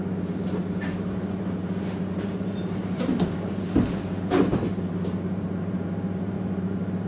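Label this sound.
hum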